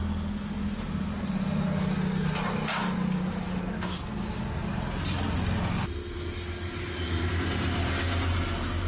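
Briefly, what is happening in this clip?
Clicks and knocks as a motorcycle is handled.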